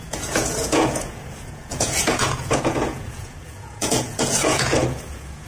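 A metal ladle scrapes and knocks against a metal kadai as a thick, dry masala and pieces of poached mackerel are stirred together lightly. There is a stroke every second or so.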